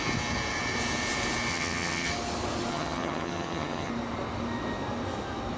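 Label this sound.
train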